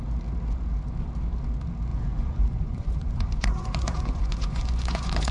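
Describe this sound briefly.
Steady low wind rumble on a camera microphone with tyre noise from a moving bicycle.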